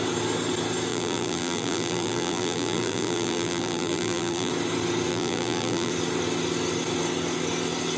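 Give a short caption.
CNC wood lathe turning a baseball bat on its finishing pass, a circular saw blade cutting the wood blank as it spins. It runs steadily, a mix of motor tones over the noise of the blade cutting wood.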